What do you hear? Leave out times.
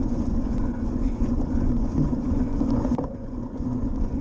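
Steady rumble of a cyclocross bike's knobby tyres running over bumpy grass, mixed with wind on the bike-mounted camera's microphone. A few sharp knocks and rattles come as the bike hits bumps.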